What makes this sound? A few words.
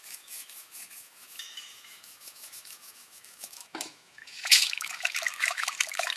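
fish scaling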